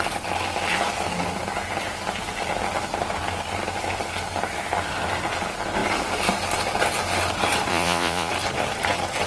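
Silicone spatula stirring and scraping a thick, cooking milk-powder burfi mixture around a nonstick pan, with a soft sizzle and many small scrapes and ticks. The mixture is thick enough that it is starting to leave the base of the pan.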